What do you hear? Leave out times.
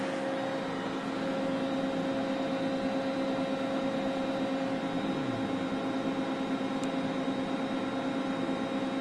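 Steady hum and whine of running machinery, holding several steady tones.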